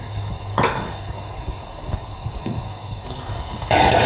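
Raw chicken pieces sizzling faintly in oil in a nonstick frying pan, with a single click about a second in. Near the end a silicone slotted spatula starts stirring, scraping loudly against the pan.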